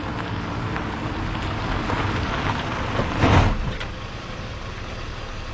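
Pontiac Vibe hatchback driving up a gravel driveway and pulling to a stop, its engine running and tyres crunching on the gravel, loudest as it stops about three and a half seconds in. The engine then keeps idling, with a couple of sharp clicks as the driver's door opens.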